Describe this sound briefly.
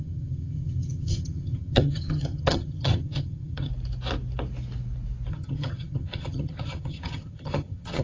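Screwdriver loosening a mounting screw on a metal thermostat base plate: irregular small clicks and scrapes from the tip in the screw head and the screw turning.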